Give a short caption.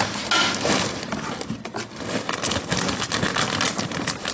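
Dry monkey biscuits rattling and clicking as they are poured into a container, with a bag crinkling.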